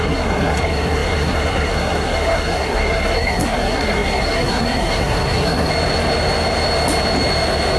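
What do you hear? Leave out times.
Norfolk Southern EMD SD70ACe diesel-electric locomotives passing close by one after another, their two-stroke V16 diesel engines running under a steady high-pitched whine.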